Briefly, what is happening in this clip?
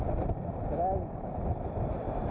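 Motorcycle riding along a street, heard from the bike: a steady low engine note under heavy wind rush on the microphone.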